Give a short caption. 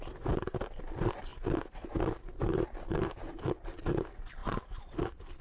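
Crushed ice being bitten and chewed.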